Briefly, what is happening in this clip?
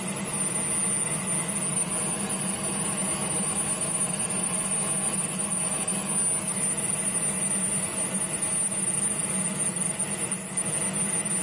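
The jet engines of a radio-controlled model A-10 running on the ground.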